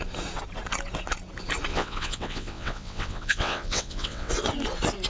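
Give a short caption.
Close-miked eating sounds: a person chewing spicy sauced shrimp and fresh greens, with continuous wet smacking and crackling clicks and some crunching bites.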